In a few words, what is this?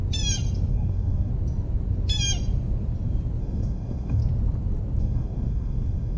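bird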